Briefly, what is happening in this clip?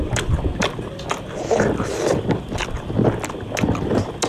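A person eating close to the microphone: wet mouth clicks and smacks of chewing.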